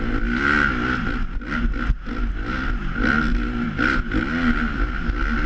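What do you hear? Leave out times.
Dirt bike engine running under way, its pitch rising and falling constantly as the throttle is worked.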